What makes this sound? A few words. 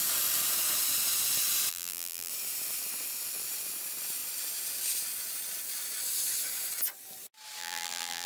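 metalworking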